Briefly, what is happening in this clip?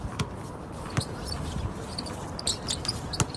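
Basketballs bouncing on an outdoor court: sharp, irregularly spaced thuds over a steady low background rumble.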